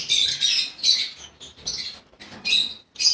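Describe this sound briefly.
A lovebird colony chattering: many high-pitched chirps overlapping in quick clusters, with brief lulls between them.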